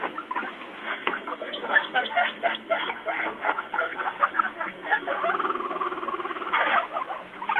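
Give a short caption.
Guinea pigs moving about in hay, faint.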